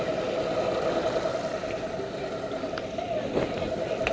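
Boat's outboard motors running steadily, a constant hum over the wash of water and wind, with a couple of light clicks in the second half.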